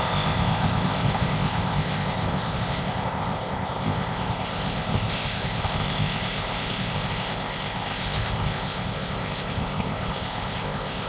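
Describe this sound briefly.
Rescue helicopter running on the ground with its turbine engines and main rotor turning, a steady loud rotor and engine noise ahead of takeoff.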